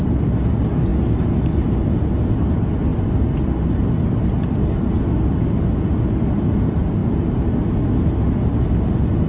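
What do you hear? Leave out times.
Cabin noise inside a Boeing 737 MAX 8 during its descent: a steady rush of airflow and the CFM LEAP-1B engines, heavy in the low end.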